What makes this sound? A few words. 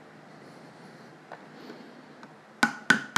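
hammer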